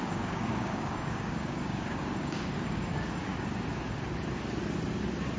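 Steady low rumbling background noise with a thin, steady high-pitched whine above it, and a faint click about two seconds in; no animal calls stand out.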